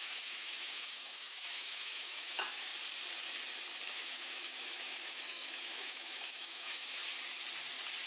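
Pork and vegetables sizzling in a frying pan, being stirred and tossed with a silicone spatula as the gochujang and chili-flake seasoning is mixed in. The frying hiss is steady, with a single light knock of the spatula about a third of the way in.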